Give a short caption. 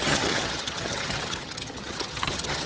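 Footsteps through forest undergrowth: leaves and grass rustling and crunching underfoot, with a few sharp twig-like snaps.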